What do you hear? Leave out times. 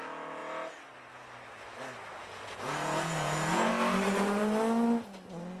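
Volvo 240 rally cars driven hard past one at a time, engines revving high and falling away through gear changes.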